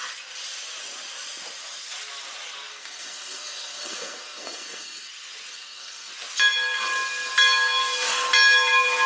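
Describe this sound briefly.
Steam hissing from the Pere Marquette 1225 steam locomotive, a 2-8-4 Berkshire.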